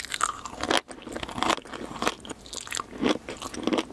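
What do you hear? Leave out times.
Close-miked chewing of a crunchy, sprinkle-covered sweet.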